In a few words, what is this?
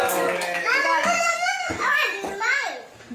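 voices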